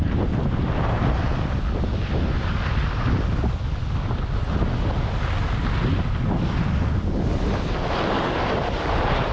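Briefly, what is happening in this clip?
Heavy wind buffeting the microphone as a skier runs down a groomed slope.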